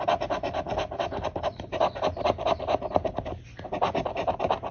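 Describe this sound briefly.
A coin scratching the coating off a scratch-off lottery ticket in quick back-and-forth strokes.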